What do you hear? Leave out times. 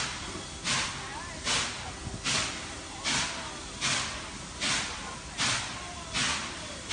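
Norfolk & Western 611, a J-class 4-8-4 steam locomotive, working at low speed.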